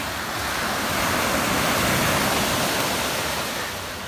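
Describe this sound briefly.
Sea waves breaking and washing up on a beach.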